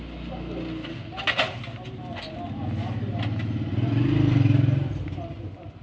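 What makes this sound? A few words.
vehicle engine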